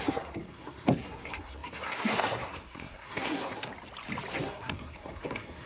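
Small waves lapping and slapping against the hull of a beached Placid Boatworks RapidFire solo canoe and the sandy shore, in uneven washes with a sharper slap about a second in.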